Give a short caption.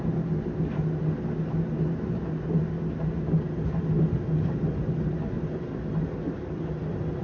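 Steam locomotive running along the line, heard close up from a microphone mounted on the front of the locomotive.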